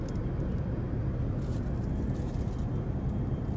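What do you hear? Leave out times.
Steady rushing cabin noise of an Airbus A380 in cruise, heard inside the upper-deck economy cabin.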